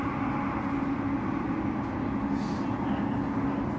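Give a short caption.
Class 345 Elizabeth line train running in service, heard from on board.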